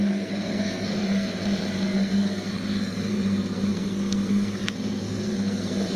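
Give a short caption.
Radio-controlled King Tiger tank model's sound unit playing a steady, simulated tank-engine rumble while the model drives, its swells matched by the proportional smoke unit's exhaust puffs.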